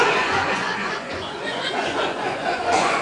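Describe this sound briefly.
Theatre audience laughing at a gag, the laughter fading away.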